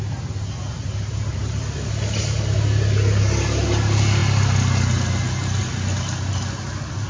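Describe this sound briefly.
A motor vehicle's engine running with a low steady hum.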